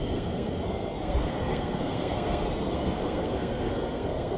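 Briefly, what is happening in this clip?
Ocean surf breaking and washing over a rock shelf, a continuous rush of white water that swells louder now and then, with wind buffeting the microphone.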